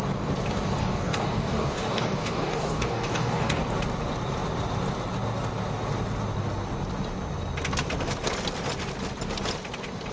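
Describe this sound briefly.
Car's engine and tyres on a rough unpaved road, heard from inside the cabin: a steady low drone that swells now and then, with scattered clicks and rattles from the road surface and the car body.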